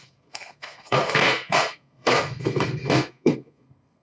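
Card boxes and a metal tin being handled and set down on a glass counter: a quick, irregular run of short knocks and scuffs, loudest in the middle.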